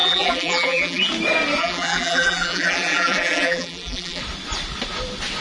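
Birds calling: a run of short clucks and chirps, then a harsher call lasting about a second a little past the middle.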